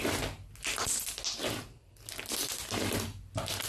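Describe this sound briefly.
Thick crunchy slime studded with small plastic pieces and beads being squeezed and kneaded by hand. It gives irregular bursts of crackling.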